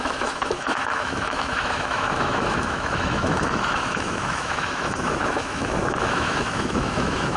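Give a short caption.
Mountain bike rolling fast down a dry dirt single-track trail: steady tyre noise on dirt and gravel, with scattered clicks and rattles from the bike over bumps.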